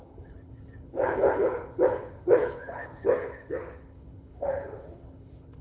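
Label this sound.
dog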